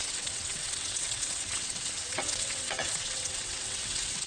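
Spanish sardines and cigar minnows sizzling steadily in olive oil in a nonstick frying pan. A few sharp clicks of metal tongs against the pan and fish come as the whole fish are turned, the clearest about two and a half and three seconds in.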